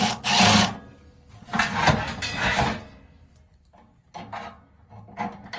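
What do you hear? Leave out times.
Cordless power driver running in several short bursts, driving screws to fasten the mounting wings onto a new furnace blower motor. Fainter clicks and knocks of parts being handled come between the bursts.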